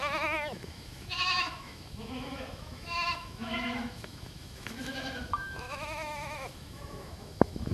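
Baby goats bleating, about six or seven separate quavering calls, some higher and some lower in pitch. Near the end come two sharp knocks, the loudest sounds, as a kid jumps up against the man.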